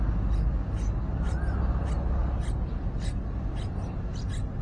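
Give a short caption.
Nestlings begging at the nest.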